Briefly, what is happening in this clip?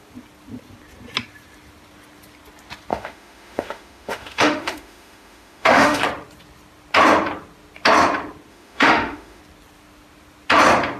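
A series of about twenty short knocks, each with a brief ringing tail, in uneven groups, from a Schaublin 53 milling machine's table and feed gearbox being worked up and down by hand. A faint steady hum runs underneath.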